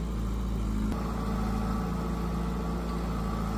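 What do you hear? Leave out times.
Heavy diesel engine of farm and construction machinery running steadily at a low, even speed. Its tone shifts abruptly a few times.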